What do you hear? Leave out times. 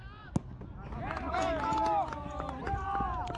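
Referee's whistle.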